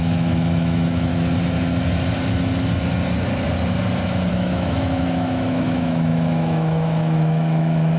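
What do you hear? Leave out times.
Dodge Ram pickups' Cummins turbodiesels held at steady high revs under heavy load, each pulling a weight-transfer sled.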